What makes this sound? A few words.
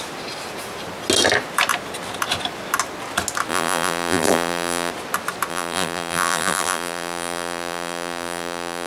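electric screwdriver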